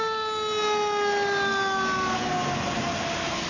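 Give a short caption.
Fire rescue truck responding with its mechanical siren.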